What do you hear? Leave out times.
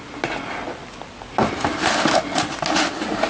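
Metal spoon scraping and clicking against a plastic ready-meal tray while stirring rice into thick curry sauce, with soft squishing.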